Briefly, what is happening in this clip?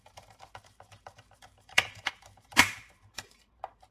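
Small screws being driven into a laptop's plastic bottom cover with a precision hand screwdriver: four stretches of fine, rapid clicking as the screwdriver turns, broken by single sharper clicks and taps.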